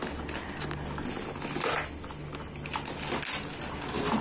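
A clear plastic bag of toy parts crinkling as it is handled, with two sharp crackles about one and a half and three and a half seconds in.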